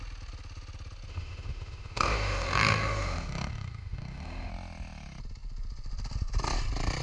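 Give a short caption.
Yamaha YZ450F single-cylinder four-stroke dirt bike engine running with a low thumping beat.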